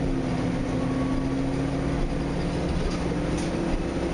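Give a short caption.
Inside the cabin of a 2003 Orion 07.501 VII diesel city bus under way: its Detroit Diesel Series 50 engine and Allison transmission run with a whine that slowly shifts in pitch, over road rumble and occasional rattles.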